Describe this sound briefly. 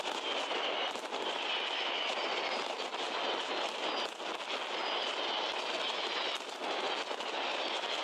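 Mascletà barrage of firecrackers (masclets).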